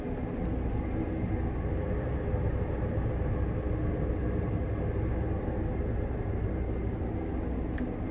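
Fendt Ideal combine running steadily while harvesting canola: a constant machine drone with a few steady hum tones.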